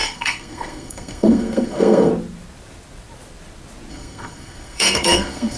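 Kitchen utensils clicking and clinking against a baking tray as a poppy-seed filling is spread, with a few sharp clicks just after the start and another cluster about four and a half seconds in. A brief murmured voice is heard about a second in.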